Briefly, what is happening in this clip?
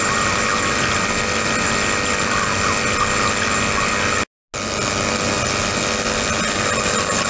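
Ultrasonic tank system (72 kHz, 300 W) with a resin container running in water.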